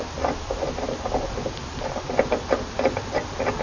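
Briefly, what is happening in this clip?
Light, irregular clicks and scrapes of hands working at the windshield bracket's fastener inside a steel glove box.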